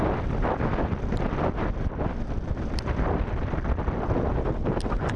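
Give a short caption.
Wind buffeting the microphone on a fast mountain-bike descent, with mountain-bike tyres crunching over loose gravel and stones and frequent short clicks and knocks as the bike rattles over the rough track.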